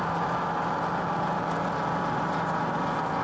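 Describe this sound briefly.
Vehicle engine running slowly over a steady rush of noise, likely the river water at the bridge.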